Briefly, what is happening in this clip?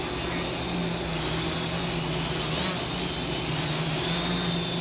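X525 quadcopter's motors and propellers buzzing steadily in flight, the pitch wavering up and down as the throttle changes.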